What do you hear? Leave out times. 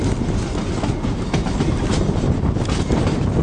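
Darjeeling Himalayan Railway narrow-gauge (610 mm) train running, heard from an open carriage window: a steady low rumble with irregular clicks of the wheels over the rail joints.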